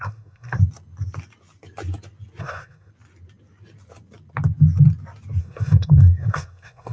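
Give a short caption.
Paper being handled and pressed flat by hands on a wooden desk: scattered rustles and small clicks.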